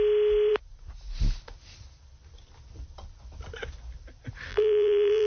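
Telephone ringback tone heard over the phone line while a call rings out: a steady single tone that stops just under a second in and sounds again for about a second near the end. A short, louder thump falls between the two rings, over faint line noise.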